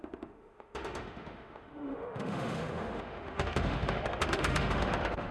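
Rapid machine-gun fire from truck-mounted heavy machine guns, faint clicks at first. A loud rushing roar builds from about half a second in, with dense bursts of shots near the middle and later part.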